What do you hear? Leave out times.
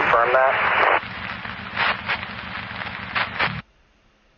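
Police scanner radio traffic: voices over a hissing, narrow-sounding radio channel. Two transmissions each start and stop abruptly.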